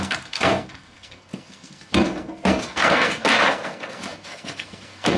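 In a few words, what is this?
hammering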